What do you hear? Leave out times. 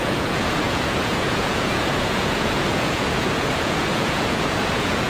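River rapids and falls, white water pouring over rocks in a loud, steady rush.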